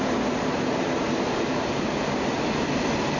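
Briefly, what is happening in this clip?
KTX-I high-speed trainset passing through the station at low speed: a steady, loud noise of wheels running on the rails.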